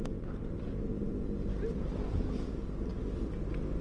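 Steady low rumbling drone, an engine-like spaceship hum that runs on evenly without rising or falling.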